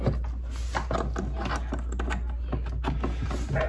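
A string of small irregular clicks and taps as an XT60 DC plug is handled and pushed into the DC input port of a portable power station.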